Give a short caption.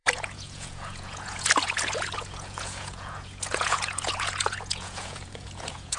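Water sloshing, splashing and trickling as hands wash pieces of shark meat in a basin of water, in irregular bursts.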